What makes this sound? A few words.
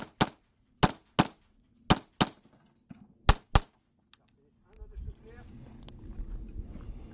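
pistol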